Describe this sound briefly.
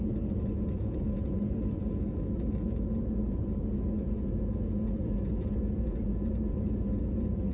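Jet airliner engines running at takeoff power: a loud, steady rumble with a constant low hum, unchanging throughout.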